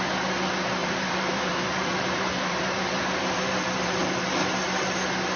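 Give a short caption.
Boatyard travel lift's engine running steadily with a constant hum as it lowers a sailboat into the water.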